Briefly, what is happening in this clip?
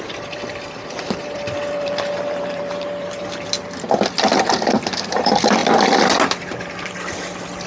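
Salvage pump running steadily while it pumps water out of a swamped deck boat, with water gushing and splashing.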